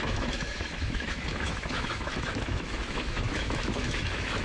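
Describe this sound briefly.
Mountain bike ridden fast down a rooty dirt singletrack: tyres rolling over dirt and roots and the bike rattling over bumps, with wind rushing over the camera microphone. A steady rumble broken by frequent knocks.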